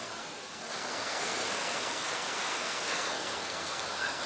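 Surf washing onto a sandy beach, a steady rush that dips briefly and swells back about a second in, with faint distant crowd voices.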